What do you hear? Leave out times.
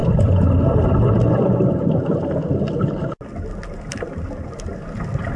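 Scuba diver breathing underwater through a regulator.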